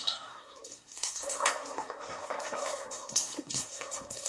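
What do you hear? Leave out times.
Young kittens mewing while they play, among repeated sharp knocks and clatter.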